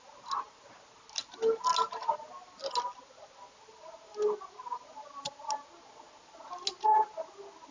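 Irregular small clicks and taps of metal tools against an LED torch's plastic body and circuit board while its faulty push switch is being desoldered. The loudest click comes near the end.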